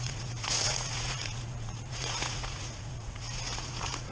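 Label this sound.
footsteps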